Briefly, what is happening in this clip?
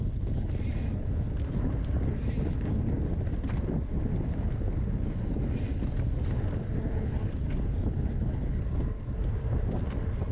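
Wind buffeting a camera microphone on a bicycle ridden fast on a trail: a steady rumbling rush, with scattered rattles and clicks throughout.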